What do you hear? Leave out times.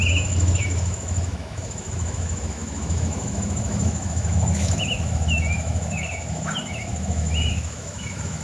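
Outdoor insect sounds.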